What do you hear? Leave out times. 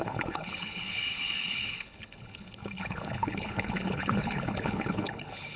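A scuba diver breathing through a regulator.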